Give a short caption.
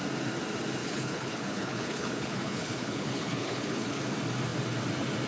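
Steady car engine and road noise heard inside the cabin while driving slowly on a snow-covered road.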